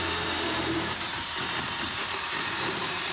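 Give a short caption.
Chainsaw cutting out the old wooden transom of a boat, running loud and continuous.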